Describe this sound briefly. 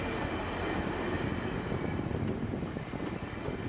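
Stainless-steel passenger cars of VIA Rail's Canadian rolling past close by, their steel wheels rumbling on the rails.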